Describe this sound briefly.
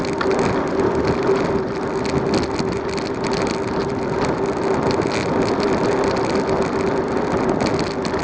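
Bicycle riding.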